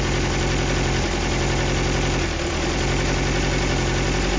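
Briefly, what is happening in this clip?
Modified 2.2-litre Ford Pinto SOHC four-cylinder engine on twin 45 mm Dellorto DHLA carburettors, running on an engine stand through a short open exhaust. It idles steadily, with no blips of the throttle.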